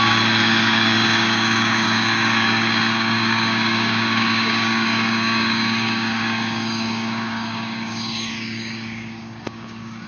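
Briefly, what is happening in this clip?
Ultralight aircraft's engine and pusher propeller running at a steady pitch as it rolls past close by.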